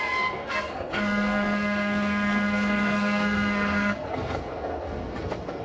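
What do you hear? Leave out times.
Pacific Electric interurban car's air whistle sounded in six blasts over the steady rumble of the car running on the rails. The first blast is short and the rest are long, in two groups of three, as the car whistles for a grade crossing.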